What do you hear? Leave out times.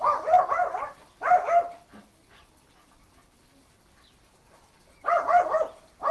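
A dog barking.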